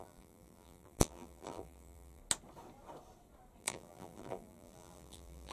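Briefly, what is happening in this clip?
A steel Allen key clinking against the grub screws of a lathe compound slide as they are turned.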